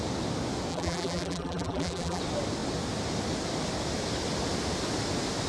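Steady outdoor ambient noise, a wind-like hiss with no distinct events.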